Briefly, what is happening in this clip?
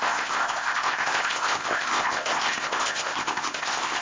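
Rain falling on an uninsulated tin lean-to roof.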